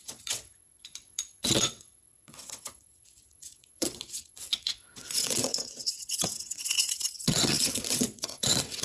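Costume-jewelry bangles and beaded bracelets being handled and set down on a table: scattered knocks and clinks, busiest in the last few seconds, with some handling rustle between them.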